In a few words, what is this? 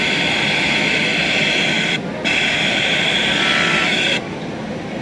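sewing machine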